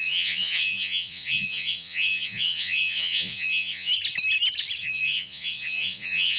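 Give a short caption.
Tailorbird lure recording mixing the calls of prenjak lumut and red-headed prenjak (ashy tailorbird).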